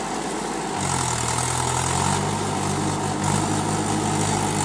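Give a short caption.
Mahindra 475 DI tractor's diesel engine running as it works through deep mud on steel cage wheels.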